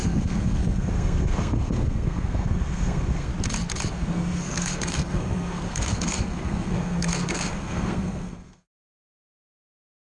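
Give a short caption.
Outboard motor of a Zodiac inflatable skiff running under way, a steady low drone mixed with heavy wind buffeting on the microphone and water rushing past the hull.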